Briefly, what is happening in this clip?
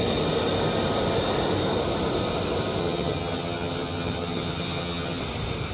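F-35A Lightning II jet engines (Pratt & Whitney F135 turbofans) running at taxi power as the jets roll along the runway. The sound is a steady high whine of several held tones over a rushing rumble, swelling as a jet passes close.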